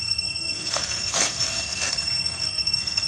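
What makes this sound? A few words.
insects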